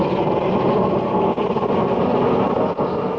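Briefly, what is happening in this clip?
Continuous rumble of a stampeding wildebeest herd, massed hooves pounding without a break.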